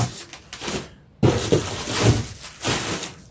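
Crinkling and rustling of packaging being handled, in irregular stretches that fade out near the end.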